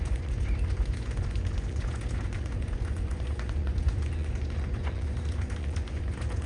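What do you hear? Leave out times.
A heap of field rats shifting and scrabbling against each other on a tiled floor: a continuous crackling rustle of many small clicks and scratches, over a steady low hum.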